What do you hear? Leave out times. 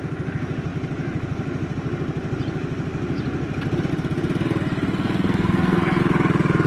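Small motorcycle engine running with an even, rapid beat.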